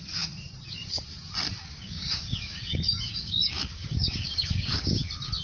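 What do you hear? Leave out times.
Hand sickle cutting through dry rice stalks in repeated short strokes.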